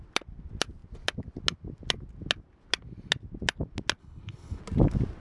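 A pointed metal hand tool jabbed again and again into soft beach shale, chipping a trench around a fossil: about a dozen sharp clicks at roughly two to three a second. Near the end the clicks stop and loose shale fragments rustle and scrape as they are moved by hand.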